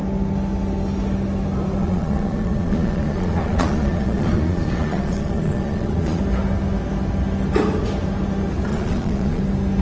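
Steady hum of a die-casting machine's hydraulic drive, holding one low tone, with a sharp metallic clank about four seconds in and another near eight seconds, and lighter knocks between.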